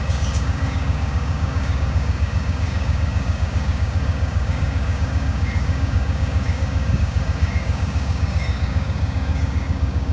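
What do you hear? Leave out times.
Amtrak passenger train rolling past.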